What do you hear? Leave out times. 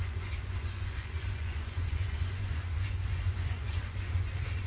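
A steady low rumble from an unseen source, with a few faint, short metallic clicks as spring lock washers and nuts are threaded by hand onto the intake manifold studs of a two-stroke snowmobile engine.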